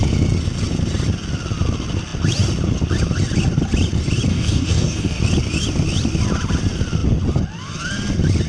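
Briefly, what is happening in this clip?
Large-scale RC truck driving, heard from a camera mounted on its chassis: the motor's pitch rises and falls again and again with the throttle over a steady rough rumble from the running gear.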